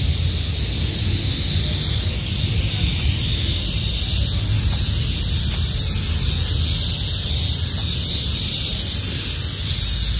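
A steady, high-pitched hiss over an uneven low rumble, with no distinct events.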